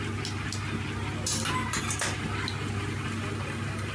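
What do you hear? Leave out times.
Mustard seeds in hot oil in a frying pan, starting to crackle and pop.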